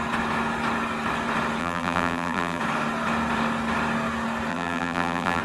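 Renault 8x4 dump truck's diesel engine running steadily with its tipper body raised, a constant hum over the engine noise.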